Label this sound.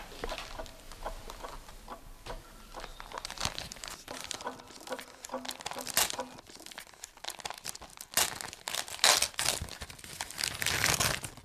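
wrapping paper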